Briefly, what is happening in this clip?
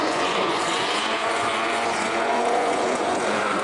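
Nissan S13 drift car sliding sideways, its engine revving up and down in pitch over the hiss and screech of the spinning rear tyres.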